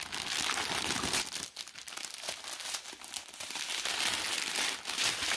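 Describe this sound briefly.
Thin clear plastic bags crinkling as a strip of diamond-painting drill packets is handled and taken out of its packaging, on and off with short pauses.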